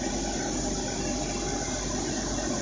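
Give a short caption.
Steady fan whir and hiss of a fiber laser marking machine's cooling running, with a low hum underneath.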